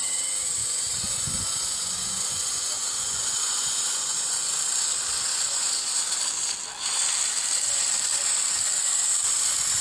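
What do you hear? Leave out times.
Electric drive motor and gearing of a radio-controlled Bruder CAT mini wheel loader whining as it drives and manoeuvres, cutting out briefly several times between moves, with a low rumble at times.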